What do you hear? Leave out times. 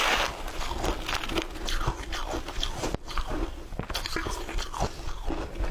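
Close-miked crunching and chewing of frosty ice: a dense, steady run of sharp crackling bites.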